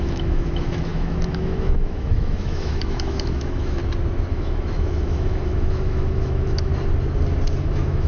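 Road and engine noise inside a moving car's cabin: a steady low rumble with a faint steady whine, and a few light ticks.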